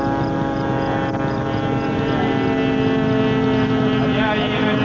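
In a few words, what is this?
model airplane engine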